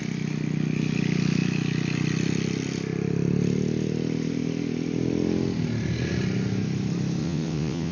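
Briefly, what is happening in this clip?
Mitsubishi L300 pickup and small motorcycles labouring up a rough dirt-and-gravel slope.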